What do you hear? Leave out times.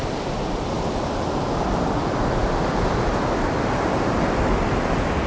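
Ocean surf breaking and washing up onto a sandy beach.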